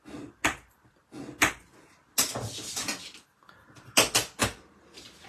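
Handling sounds on a craft desk: paper sliding and rustling on a cutting mat, with several sharp clicks and knocks as a metal ruler and tools are set down, the loudest cluster a little past three and a half seconds in.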